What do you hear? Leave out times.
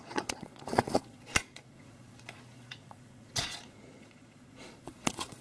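Handling noise from a Panasonic HDC-TM90 camcorder being taken off its tripod and held in the hand.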